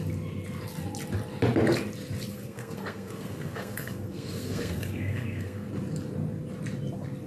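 Fingers mashing and mixing rice with curry gravy on a ceramic plate: soft, wet squishing, with one louder wet smack about one and a half seconds in. A faint steady hum underneath.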